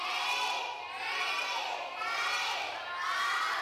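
A group of children chanting loudly together in unison, in repeated phrases about a second long.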